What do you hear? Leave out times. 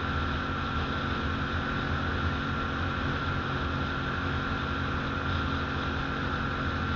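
ATV engine running steadily while riding, a steady high whine above the low engine note.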